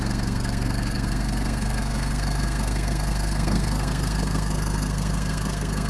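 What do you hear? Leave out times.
Nissan Navara's 2.5-litre turbo-diesel engine starting and idling, heard at the tailpipe of a 3-inch straight-through exhaust with an aftermarket muffler newly fitted.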